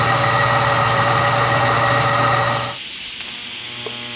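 A drill press running with its bit cutting through a steel plate: a steady motor hum with a hiss of cutting. About three seconds in it gives way to the quieter, steady buzz and hiss of an electric welding arc fusing a steel spacer to the plate.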